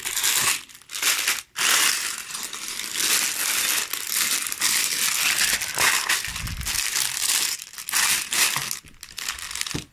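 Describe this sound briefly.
Sealed plastic bags of LEGO pieces being handled: plastic crinkling in irregular bursts with short pauses, and a couple of low thuds.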